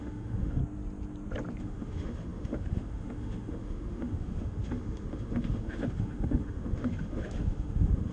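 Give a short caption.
Kyosho Seawind RC sailboat under sail, heard from a camera on its deck: small waves slap and splash against the hull over and over, wind buffets the microphone, and a steady low hum runs underneath.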